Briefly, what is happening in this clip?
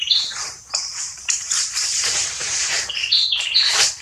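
Many short, high-pitched chirping calls, often in quick pairs, mixed with bursts of hiss.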